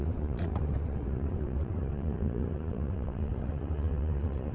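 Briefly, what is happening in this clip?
Steady low rumbling background noise outdoors, even in level throughout.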